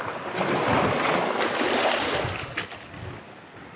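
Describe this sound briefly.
Small waves washing over and around the rocks of a groyne.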